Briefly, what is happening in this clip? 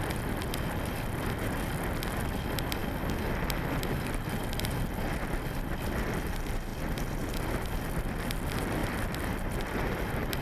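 Steady wind noise on a microphone riding along on a moving road bike, mixed with the rolling of the bike's tyres on asphalt, with a few faint scattered clicks.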